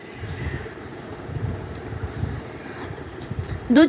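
Steady low rumbling noise with a faint hiss, swelling slightly over the first second or two.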